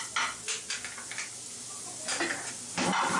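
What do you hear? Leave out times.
Minced garlic sizzling in a hot frying pan while it is stirred, the utensil scraping the pan in short strokes.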